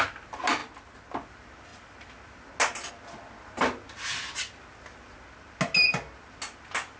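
Scattered sharp clicks and knocks of handling on the escape-room button panel, with a short high beep about five and a half seconds in from its card reader as a card is laid on it.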